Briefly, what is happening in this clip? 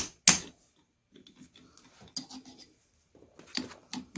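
Metal parts of a starter's Bendix drive clicking and knocking as it is taken apart by hand on a workbench. Quick runs of sharp clicks.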